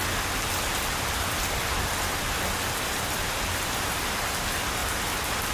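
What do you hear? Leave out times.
Steady rain falling on grass, an even hiss with a few louder single drop ticks scattered through it.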